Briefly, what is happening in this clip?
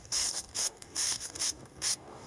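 Gloved hand rubbing caked soil and rust off a corroded, freshly dug-up pistol: a string of separate scraping strokes.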